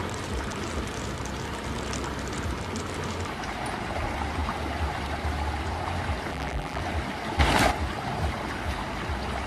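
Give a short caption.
Steady rush of flowing water, with louder bursts of noise on top.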